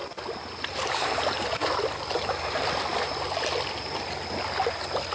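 Sea water washing and trickling against shoreline rocks, with scattered faint clicks and a steady low hum underneath.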